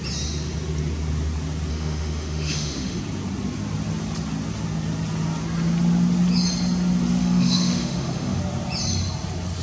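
A low, steady motor hum that grows louder about five and a half to seven and a half seconds in, with about five short, high bird chirps scattered over it.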